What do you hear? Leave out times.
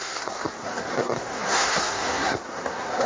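Fireworks display: a rapid, irregular string of sharp bangs from bursting shells over a continuous crackling hiss.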